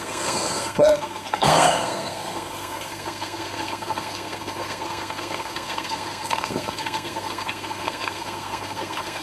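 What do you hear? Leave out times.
Steady low hiss and hum of an aquarium's bubbling aeration and filter pump, broken by a few short loud noises.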